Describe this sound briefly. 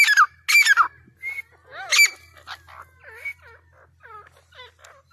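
A yard flock of chickens, a rooster and a grey francolin calling.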